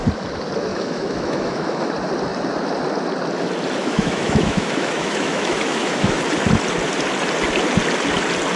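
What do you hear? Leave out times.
Shallow mountain stream running over cobbles and small rapids: a steady rush of water.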